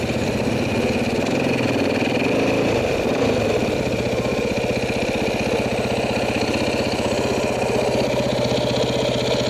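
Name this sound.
dirt bike engine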